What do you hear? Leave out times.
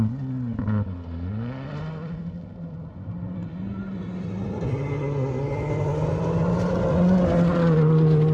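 Rally cars at full attack on a gravel stage, engines revving hard, the pitch dropping and climbing again and again with lifts and gear changes through the corner, over the hiss of gravel and tyres.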